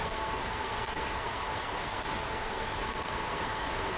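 A few faint computer mouse clicks, scattered and irregular, as frame-delay menu items are selected, over quiet room tone with a faint steady hum.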